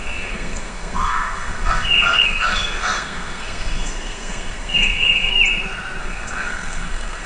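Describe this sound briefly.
Wild turkey tom gobbling in short rattling bursts.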